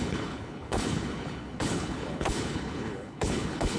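Aerial firework shells bursting in a display: about six sharp bangs in four seconds, irregularly spaced, each trailing off in an echo.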